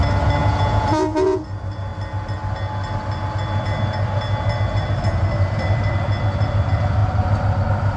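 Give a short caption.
Diesel locomotive engine working as it pulls a passenger train away.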